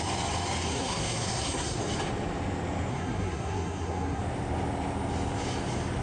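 GV-E400 diesel-electric railcar moving away over the rails, its diesel engine running with a steady hum and wheel noise on the track. The high-pitched wheel sound falls away about two and a half seconds in and the whole sound slowly fades as the train recedes.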